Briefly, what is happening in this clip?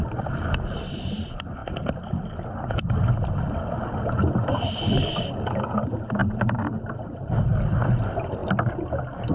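Underwater arc torch crackling and sputtering steadily as it burns at the hatch frame.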